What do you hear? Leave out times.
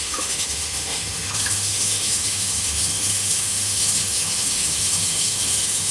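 Shower water running steadily, spraying and splashing.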